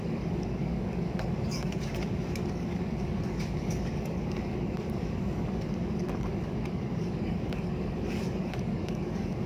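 Inside the cabin of a jet airliner taxiing: a steady low rumble of the engines at taxi power and the airflow, with scattered light clicks and rattles.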